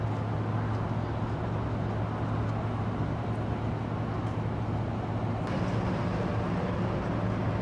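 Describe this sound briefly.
City street traffic: vehicle engines running with road noise.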